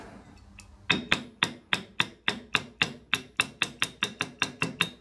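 Small hammer tapping a timing sprocket's hub to drive it onto the nose of a camshaft: about seventeen quick, even taps, roughly four a second, starting about a second in, each with a short metallic ring. The sprocket is a tight fit on the shaft.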